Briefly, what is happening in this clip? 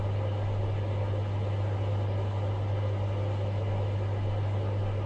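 Vacuum cleaner running with a steady hum, its hose nozzle held at the entrance of a common wasp nest in a wall gap to suck up the wasps.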